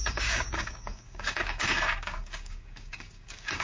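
A sliding paper trimmer cutting a sheet of cardstock: a few scraping passes of the cutter along its rail, then a sharp click near the end as the trimmer's clamping arm is lifted.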